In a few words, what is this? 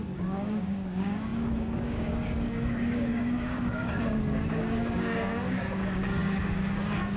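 race car engine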